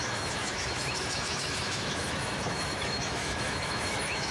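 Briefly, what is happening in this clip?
Queensland Railways BB18¼ class steam locomotive approaching with its train of carriages.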